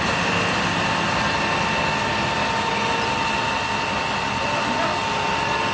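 A diesel water tanker truck (Isuzu FVZ) running steadily to drive its pump while the roof water cannon throws a jet of water: an even rushing sound with a steady high whine.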